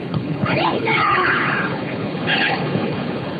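A person's long, wavering cry falling in pitch about half a second in, then a shorter wavering call about two and a half seconds in. These are voices from the pitch or stands, picked up by the match's ambient microphones over faint low thuds.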